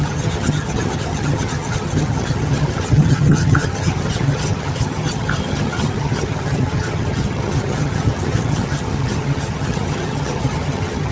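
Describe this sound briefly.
Oil pastel rubbing on drawing paper in short, repeated strokes as a background is coloured in. A few low bumps sound over it.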